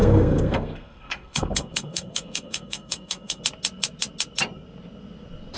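The van's engine and road noise fade out in the first second. Over dead silence, a run of about eighteen sharp, evenly spaced ticks follows, about six a second, like a fast-ticking clock, then stops.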